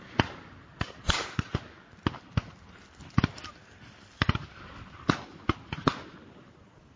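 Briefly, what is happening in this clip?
Many shotguns firing irregularly, often several shots in quick succession, at a flock of ducks flying over a pond. Between the shots ducks are calling.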